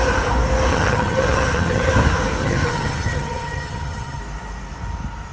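Class 222 Meridian diesel-electric multiple unit running through the station: a heavy rumble with steady whining tones on top, fading from about halfway through as it moves away.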